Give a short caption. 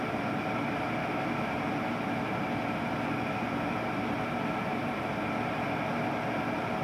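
A steady machine drone with several held tones in it, unchanging throughout.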